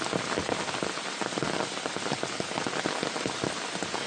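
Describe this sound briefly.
Summer rain shower falling steadily on forest leaves and a dirt path, a dense even hiss thick with separate close drop hits.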